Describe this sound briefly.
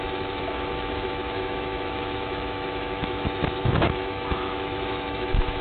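Steady electrical hum with several fixed tones over a faint hiss.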